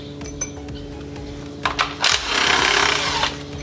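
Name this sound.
power tool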